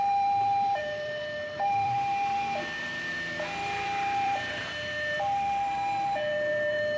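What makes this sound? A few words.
crossing alarm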